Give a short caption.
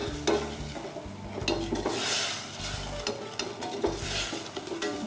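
A metal spoon stirring and scraping vegetables in a stainless steel saucepan, with frequent sharp clinks against the pan. The vegetables sizzle in hot oil and sauce, with short surges of hiss.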